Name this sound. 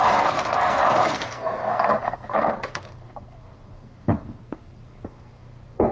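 pasta stirring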